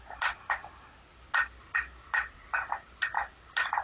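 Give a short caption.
Wooden spoon clinking and scraping inside a glass teapot while wet, spent tea leaves are scooped out and dropped onto a metal tray: a long run of short, sharp, irregular taps and clinks.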